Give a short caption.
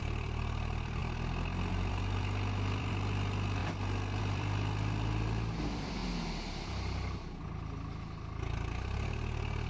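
Swaraj 744 FE tractor's three-cylinder diesel engine running steadily at raised revs while its hydraulic lift tips a loaded sand trailer.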